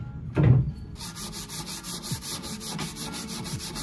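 A heavy wooden thump about half a second in, then sandpaper on a hand sanding pad rubbing over a bare oak tabletop in quick, even back-and-forth strokes.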